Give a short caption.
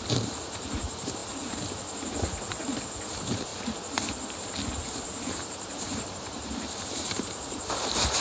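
A horse grazing close by, tearing and chewing grass in irregular crunching clicks, with crickets trilling steadily in the background.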